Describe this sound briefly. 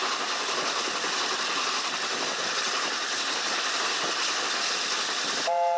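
A steam-hauled train running at speed, heard from an open carriage window: a steady rush of wheel and rail noise with wind on the microphone.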